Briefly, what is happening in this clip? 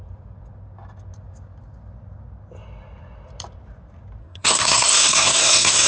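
The old starter motor from a 2012 Infiniti QX56, bench-tested off jumper cables.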